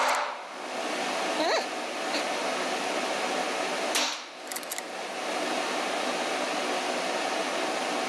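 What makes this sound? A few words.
rifle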